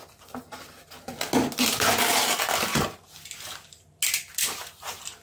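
Cardboard being handled and pressed flat with a steel ruler moved over it: a loud stretch of rustling and scraping in the middle, then a few sharp clacks near the end.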